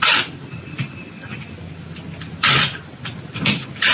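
Cordless power driver run in a few short bursts on a bolt at the bottom of the rear differential, closing it up after the gear-oil drain. The last burst, near the end, is the loudest.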